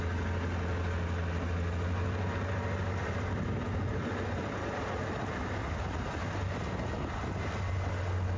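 The tow boat's outboard motor running steadily at speed, a constant low hum under a steady rush of noise.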